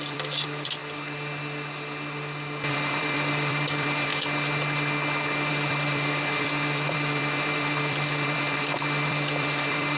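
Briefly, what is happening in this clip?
Chef's knife chopping jalapeño and red onion on a plastic cutting board.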